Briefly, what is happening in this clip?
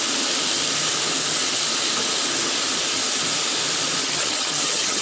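Chicken pieces sizzling on a ridged grill pan over a portable butane stove burner, a steady hiss with no break.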